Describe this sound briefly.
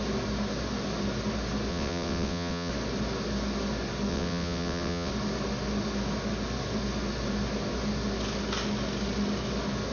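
Big homemade disc sander running steadily, with an oak block being sanded against its abrasive disc.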